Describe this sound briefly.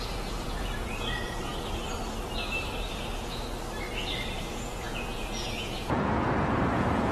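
Birds chirping, many short high calls over a steady background hiss.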